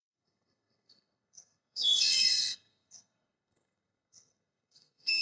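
Kite calling: two high-pitched calls, each just under a second long, about one and a half seconds in and again near the end, with a few faint short chirps between.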